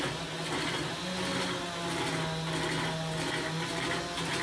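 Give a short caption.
Large wood lathe spinning a big log with a steady motor hum, while a long-handled turning tool scrapes and cuts into the wood in a fast rough chatter.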